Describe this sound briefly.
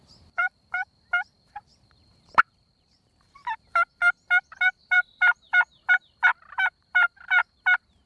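Wild Rio Grande turkey gobblers gobbling: five bouts of rattling gobbles, some running together, with quiet gaps between them. A few sharp clicks fall in the gaps.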